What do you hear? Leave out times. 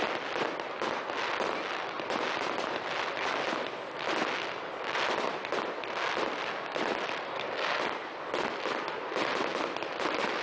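Fireworks display.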